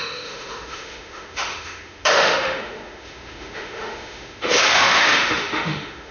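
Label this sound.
metal dishes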